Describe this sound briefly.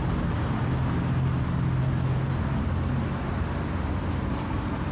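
Boeing 737-800's CFM56-7B jet engines passing overhead.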